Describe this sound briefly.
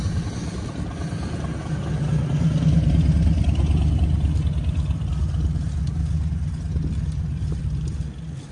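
Wind buffeting the microphone during a bicycle ride on a paved road.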